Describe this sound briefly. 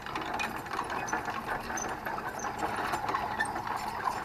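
Hand-cranked cable winch on a homemade water-well drill rig, its ratchet pawl rattling and clicking as the crank is worked.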